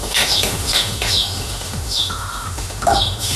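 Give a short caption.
A metal spoon scrapes and knocks against a steel kadai as hot tempering oil is emptied into dal.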